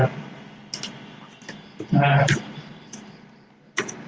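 A few sharp, isolated clicks of a computer mouse and keyboard, spaced roughly a second apart, as text is placed and typed.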